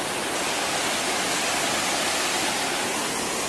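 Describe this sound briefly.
Water rushing steadily down a small rocky cascade in a stream.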